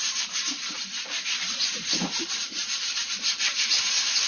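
Steady scratchy rubbing noise, with a few faint low knocks about two seconds in.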